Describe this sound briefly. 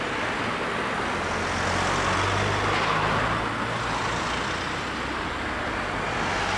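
Road traffic.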